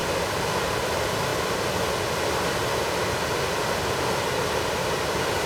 仁愛鄉南豐村, Nantou County - Waterfalls facing far away
Waterfalls facing far away
Zoom H2n MS+XY +Sptial Audio